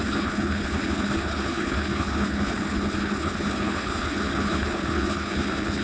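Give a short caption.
Jet engine and rushing airflow of a T-33 jet trainer in flight, heard inside the cockpit as a loud, steady noise with a constant low hum underneath.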